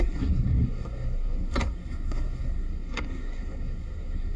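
A few sharp plastic clicks, spaced about a second and a half apart, as a dashboard power socket is worked loose from its trim panel by hand. A low steady hum runs underneath.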